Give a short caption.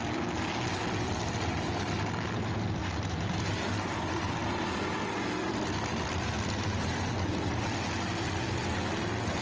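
Several full-size demolition derby cars' engines running and revving together, a steady loud din with pitches rising and falling as the drivers work the throttles.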